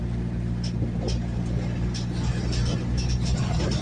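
Car engine and road noise heard from inside the cabin while driving, a steady low drone with scattered light clicks and rattles, and a louder knock near the end.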